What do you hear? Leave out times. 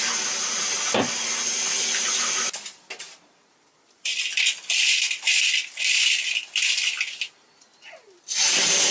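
Kitchen tap water running into a stainless steel sink while hands rub and rinse live land snails in a colander and bowl. There is choppy splashing and rubbing.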